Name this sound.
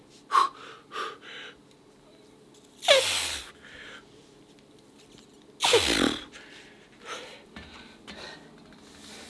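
breathing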